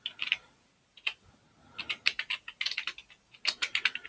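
Computer keyboard keys typed: a few scattered keystrokes, then a quicker run of clicks in the second half as a terminal command is typed.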